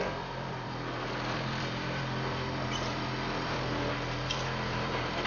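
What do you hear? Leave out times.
Liebherr 946 hydraulic excavator's diesel engine running steadily under load while demolishing a building, with scattered sharp cracks and crunches of broken building material.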